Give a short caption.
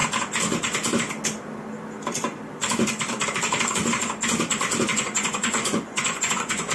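Fast, continuous typing on a mechanical computer keyboard, dense key clicks broken by a few brief pauses.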